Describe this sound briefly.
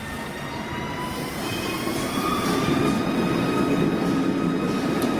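ZSSK class 671 double-deck electric train pulling out.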